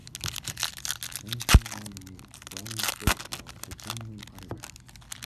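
Crinkling and tearing of baseball-card pack wrappers being handled and ripped open, with two sharper cracks a little over two seconds and almost three and a half seconds in.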